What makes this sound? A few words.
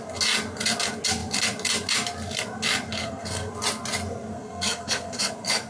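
food preparation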